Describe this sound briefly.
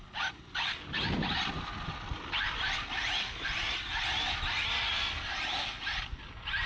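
Arrma Limitless RC speed-run car on 8S power, its motor and gears making a high-pitched, jet-like whine that swells and fades over several runs, sometimes cut into short stabs.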